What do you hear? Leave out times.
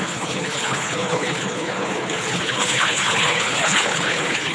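Small waves washing on a sandy beach, a steady rush, with a faint steady hum underneath.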